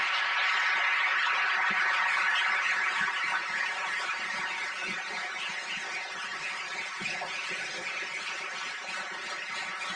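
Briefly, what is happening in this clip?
Audience giving a standing ovation.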